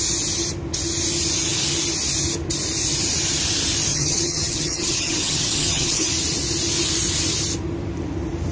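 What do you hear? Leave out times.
Automotive gravity-feed spray gun hissing as it sprays clear coat onto a car bumper, in passes broken by brief trigger releases.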